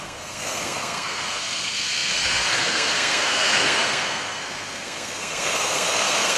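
Small waves of a calm sea washing on a shingle beach. The wash swells, eases off about five seconds in, then builds again.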